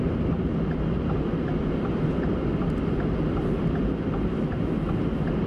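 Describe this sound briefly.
Steady road and engine noise inside the cab of a V8 Ford F-150 FX4 pickup driving along, a deep even rumble with tyre hiss.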